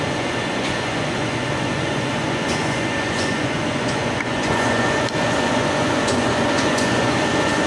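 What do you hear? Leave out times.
Soft plastic fishing lure injection machine running: a steady mechanical hum with a faint whine, broken by two short gaps.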